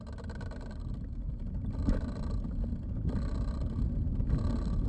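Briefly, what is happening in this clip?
Bicycle tires rolling over a wooden plank boardwalk.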